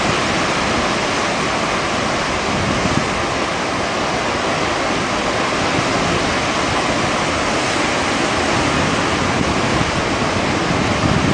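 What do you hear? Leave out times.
Pacific Ocean surf breaking and washing around rocks and sea stacks in a rocky cove.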